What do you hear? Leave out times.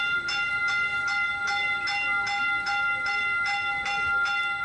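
Amtrak California bilevel passenger train rolling past and away, its wheels clicking over rail joints as the rumble fades, with a faint beep repeating in the background.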